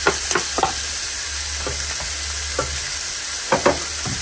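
Ground sausage and diced onions sizzling in a frying pan, with sharp knocks and scrapes of utensils against the pan: a quick run of knocks in the first second, then a few scattered ones as a wooden spatula stirs.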